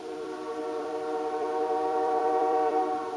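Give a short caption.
Nathan AirChime J3 three-chime locomotive air horn blowing a long, steady chord.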